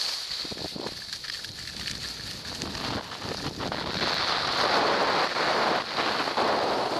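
Wind buffeting the microphone of a ski-goggle camera during a downhill run, mixed with the hiss and scrape of skis sliding over groomed snow; it grows louder about halfway through.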